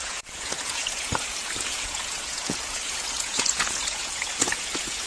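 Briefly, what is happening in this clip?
Gorge brook running steadily, its water rushing and trickling.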